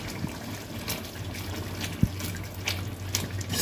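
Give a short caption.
Thick curry gravy simmering in a steel kadai, with scattered small bubbling pops.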